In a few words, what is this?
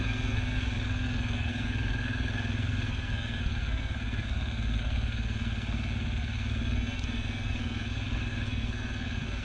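ATV engine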